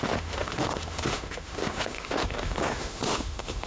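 Footsteps on dry, stony dirt, an irregular series of short crunching steps, a few each second.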